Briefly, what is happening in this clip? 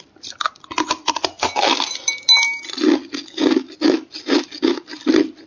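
Hard ice being bitten and chewed close to the microphone.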